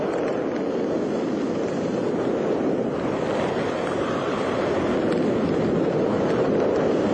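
Wind rushing over a GoPro helmet camera's microphone as a skydiver flies low and fast under canopy on final approach; a steady rush that grows a little louder in the second half.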